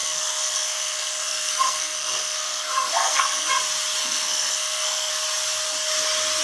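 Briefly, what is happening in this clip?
Hose-type pet grooming blow dryer blasting air onto a wet dog's coat: a steady rushing hiss with a constant motor whine.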